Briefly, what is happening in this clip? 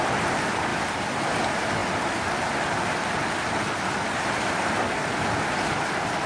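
Hail and heavy rain pelting down on a wet concrete car park: a loud, steady, dense clatter and hiss with no break.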